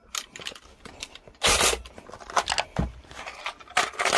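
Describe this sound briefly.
Scattered sharp plastic clicks and clacks from handling a toy rifle, some single and some in quick clusters of two or three.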